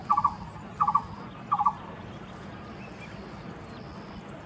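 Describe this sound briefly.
A barbet calling.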